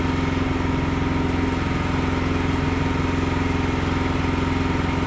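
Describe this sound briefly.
Wood-Mizer LX55 portable bandsaw mill's engine running steadily at a constant speed, with the blade not yet in the log.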